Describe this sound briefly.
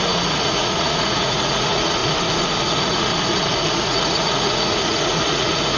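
SIEG X3 CNC milling machine facing an aluminium block with an end mill.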